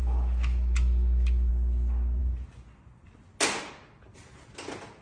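A steady low machine hum that cuts off abruptly about two and a half seconds in, with a few light clicks over it. About a second later comes a single sharp, loud noisy burst, then a softer one about a second after that.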